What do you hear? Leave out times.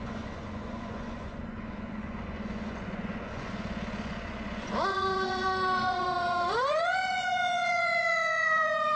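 Fire truck engine running.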